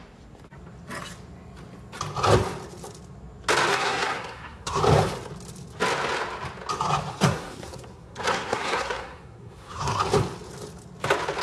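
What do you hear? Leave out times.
Dry dog kibble being scooped and poured into a black plastic container, rattling against the plastic, with knocks from handling the container. It comes as a string of about a dozen short noisy bursts.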